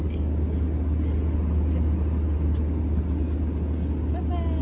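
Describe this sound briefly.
Steady low drone of an airliner cabin.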